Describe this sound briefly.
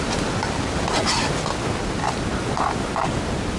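Metal spoon clinking and scraping against the inside of a stainless steel camping mug.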